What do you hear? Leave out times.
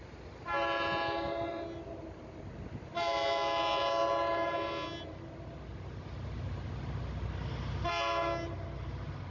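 Locomotive multi-chime air horn sounding two long blasts, a short one and a final long blast: the long-long-short-long grade-crossing signal.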